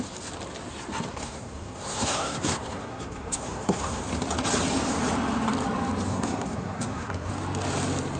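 Hands opening a cardboard shipping box: packing tape pulling loose and cardboard flaps scraping and rustling in irregular bursts, with a few sharp clicks. A faint low hum sits underneath in the second half.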